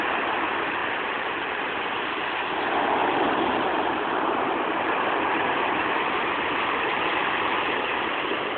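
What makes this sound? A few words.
ocean waves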